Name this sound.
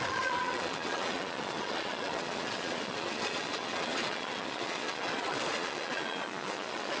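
freight train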